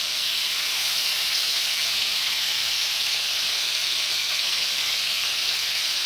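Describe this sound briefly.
Whole Indian mackerel frying in hot oil in a wok: a steady loud sizzling hiss.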